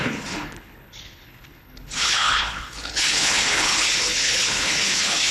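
Two short rushes of noise, then a steady hiss that starts about three seconds in.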